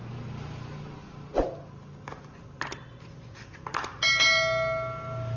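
Red powder-coated Zippo lighter handled out of its box: a soft thump and several light clicks, then a sharp metal click about four seconds in with a bell-like ring that fades over about a second, the typical clink of a Zippo's metal case and lid.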